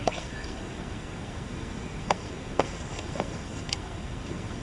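A short rising tone just after the start, the metal detector answering as the scoop with the nugget passes over its coil. Then several faint, scattered clicks as dirt and small stones are handled in the plastic scoop.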